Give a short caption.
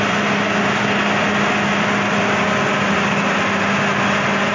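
Fire engine running with a steady hum amid a crowd's indistinct voices.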